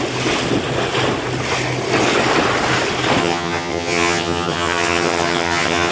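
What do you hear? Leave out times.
Boat motor running with a steady low hum under the rush of water along the hull and wind on the microphone.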